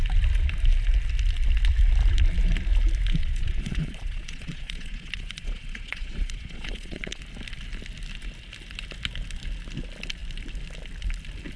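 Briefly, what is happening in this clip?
Underwater water noise heard through a submerged camera: a steady low rumble and rush of moving water.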